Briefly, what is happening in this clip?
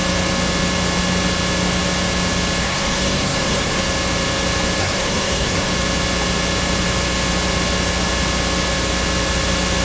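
Steady electrical hum with a layer of hiss, several fixed tones holding unchanged, typical of the background noise of an analog home-video recording.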